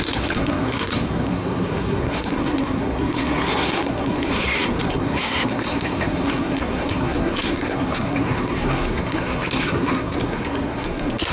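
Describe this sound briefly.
Close-up eating sounds: chewing and crunching, with scattered short clicks and bites.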